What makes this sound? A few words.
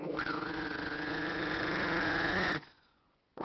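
dog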